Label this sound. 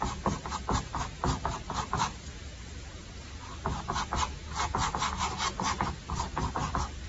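paintbrush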